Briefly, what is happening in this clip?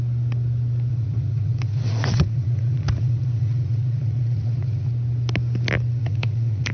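A steady low hum with scattered light clicks and scrapes on top.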